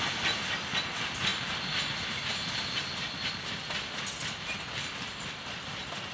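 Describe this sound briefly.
C17 class steam locomotive 967 and its passenger carriages rolling past.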